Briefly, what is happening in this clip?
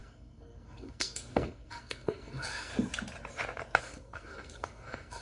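Close eating sounds: chewing and lip smacking.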